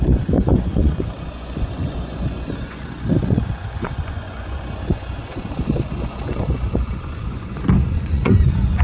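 Wind buffeting the microphone in uneven low gusts, then two sharp clicks near the end as a car's rear door handle and latch are pulled and the door opens.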